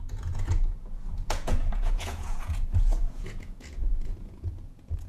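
A knife slitting the packing tape on a cardboard parcel, with irregular scraping, rustling and knocking as the box is worked open; the scraping is thickest about one and a half to three seconds in, and a sharp knock comes about four seconds in.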